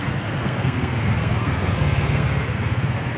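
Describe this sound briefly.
Electric blower fan of an inflatable tube man running steadily with a low hum, mixed with street traffic.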